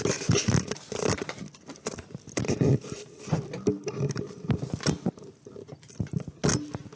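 Handling noise of a camera being picked up and repositioned: irregular rustling, scraping and clicks, with a sharp knock about six seconds in.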